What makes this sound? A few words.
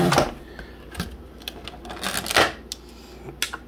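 plastic packaging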